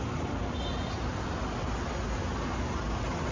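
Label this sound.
traffic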